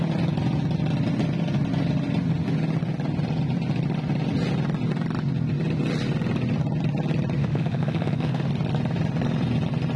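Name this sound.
motorcycle engine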